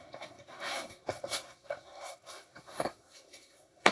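Small nail-care items and packaging being handled on a table: light clicks, taps and rustles, then one short, louder rush of noise about four seconds in.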